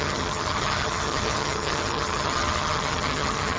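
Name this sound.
diesel engine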